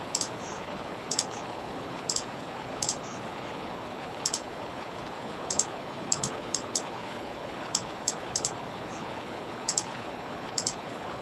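Computer mouse buttons clicking irregularly, about one or two clicks a second and several in quick pairs, over a faint steady hiss of room tone.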